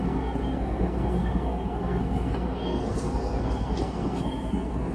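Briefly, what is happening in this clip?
Fire apparatus engines running steadily at a working structure fire, a continuous low rumble while their pumps supply water to the hose lines.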